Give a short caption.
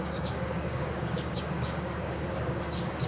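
Newborn ducklings peeping faintly.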